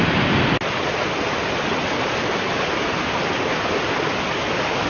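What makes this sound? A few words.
waterfall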